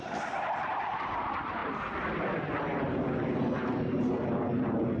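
BAe Hawk 127 jet trainer's Rolls-Royce Turbomeca Adour turbofan passing overhead. The jet noise swells just after the start, then falls steadily in pitch as the aircraft draws away.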